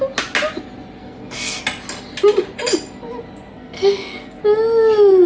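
Things knocking and clattering in a kitchen sink as they are handled: several sharp knocks and short scrapes. Near the end comes a drawn-out vocal sound, about a second long, falling in pitch.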